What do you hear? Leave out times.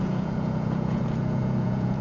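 Suzuki V-Strom 650's 645 cc V-twin engine running while the motorcycle is ridden through town.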